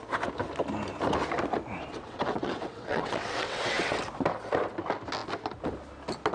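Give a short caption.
Cardboard model-kit box being handled on a table: irregular knocks and taps as it is turned and set down.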